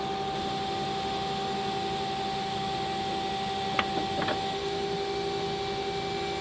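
Steady mechanical hum of shop machinery. Two short clicks a little past halfway come from a hand arbor press pushing a steel dowel pin into a vise base.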